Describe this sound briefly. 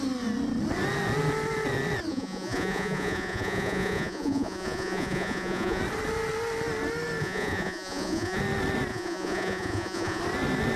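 Multirotor drone motors and DAL 6045 tri-blade propellers whining, the pitch rising and falling constantly with throttle as it weaves between trees.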